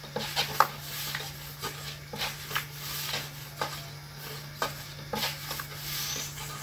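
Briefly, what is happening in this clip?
Hand work in bread making: irregular rubbing and scraping with scattered light knocks, over a steady low hum.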